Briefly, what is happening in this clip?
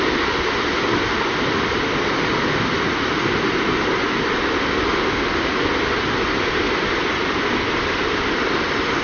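Ocean surf breaking and washing ashore, a steady rush of waves.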